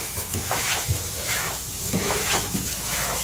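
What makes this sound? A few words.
footsteps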